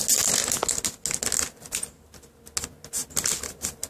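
Foil Pokémon booster pack wrapper crinkling and cards being handled: quick runs of rustles and clicks, with a short pause about two seconds in.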